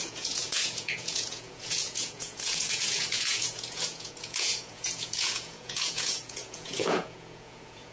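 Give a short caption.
Irregular clicks, taps and plastic crinkling as a Bosch GST 700 jigsaw and its parts are handled: the clear chip guard snapped onto the saw, a blade unwrapped from its plastic bag and pushed into the blade clamp. The saw's motor is not running.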